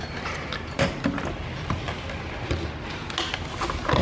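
A few sharp clicks and taps of test gear and parts being handled on a workbench, the clearest about a second in and another near the end, over a faint steady background.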